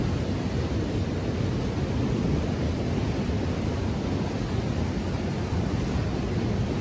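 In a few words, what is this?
river rapids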